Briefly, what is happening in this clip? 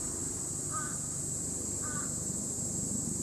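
Outdoor ambience: a steady high insect drone.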